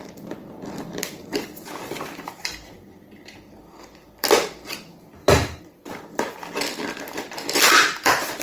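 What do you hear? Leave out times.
Utility knife blade cutting through the seal stickers of a small cardboard CPU retail box.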